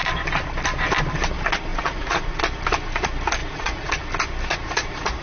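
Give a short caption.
A tarot deck being shuffled by hand.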